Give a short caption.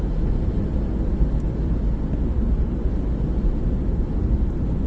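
Steady low rumble of a car's engine and tyres on a wet road, heard from inside the cabin.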